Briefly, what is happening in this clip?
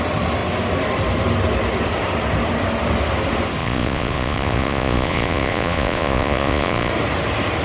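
O scale model trains running on the track, a steady rumble of wheels and motors.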